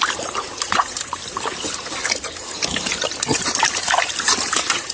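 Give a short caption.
Piglets and a shaggy calf drinking from a shallow pan of water: quiet, irregular slurps, laps and small splashes.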